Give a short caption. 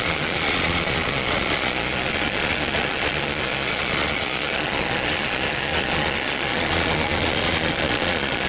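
Piper PA-28's piston engine and propeller droning steadily, heard from inside the cabin in flight.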